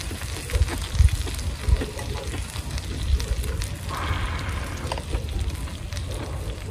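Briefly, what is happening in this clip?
Pork, kimchi and vegetables sizzling and crackling in hot fat on a stainless-steel griddle plate, with a few dull knocks as pieces are turned with tongs.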